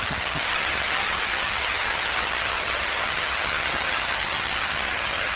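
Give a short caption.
Small waterfall rushing steadily over rocks into a mountain stream, a constant even roar of water.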